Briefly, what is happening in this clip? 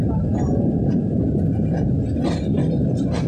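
Train running across a steel bridge, heard from an open coach doorway: a steady loud low rumble of wheels on rails, with a few sharp clicks scattered through.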